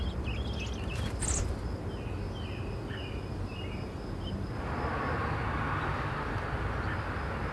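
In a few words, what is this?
robin nestlings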